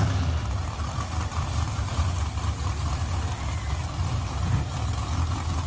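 No-prep drag race cars' engines idling at the starting line, a steady loud low rumble, with a short sharp burst right at the start.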